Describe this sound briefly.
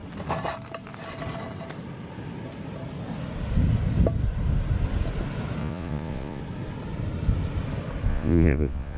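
Steady surf and wind noise on the microphone.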